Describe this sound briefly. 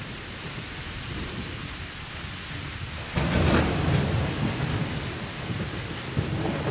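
Thunderstorm: steady rain with rolling thunder.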